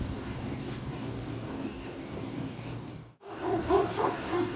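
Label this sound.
diesel locomotive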